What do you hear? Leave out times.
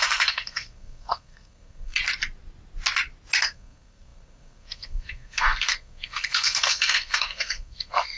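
Computer keyboard typing.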